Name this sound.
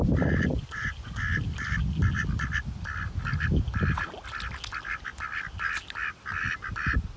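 duck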